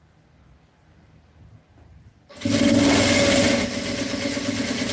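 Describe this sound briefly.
Electric sewing machine stitching a seam through cotton patchwork. It runs in two goes.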